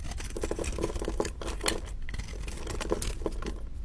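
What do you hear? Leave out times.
Utility-knife blade shaving and carving a ball of recycled soap pressed from soap chunks: a dense, irregular run of crisp cracks and scrapes as flakes break off the soap.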